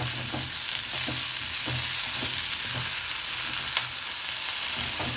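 Capsicum and mushrooms sizzling in a little hot oil in a kadai, a steady hiss with faint knocks as they are stirred and tossed.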